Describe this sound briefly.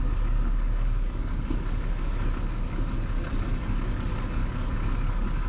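Chenglong heavy truck's diesel engine running steadily with road noise, heard from inside the cab while driving.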